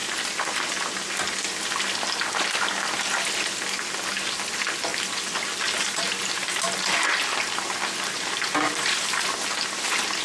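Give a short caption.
Catfish pieces frying in oil in a cast-iron skillet: a steady sizzle with scattered crackling pops, and now and then the knock and scrape of a metal spoon turning the pieces in the pan.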